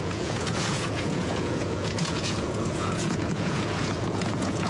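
Tape and cardboard being ripped as a heavily taped shipping box is torn open: a continuous run of crackling, tearing noises with many sharp snaps.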